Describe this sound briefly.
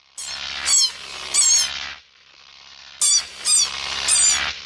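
A squeaky toy squeezed in three bursts of a few high, wavering squeaks each.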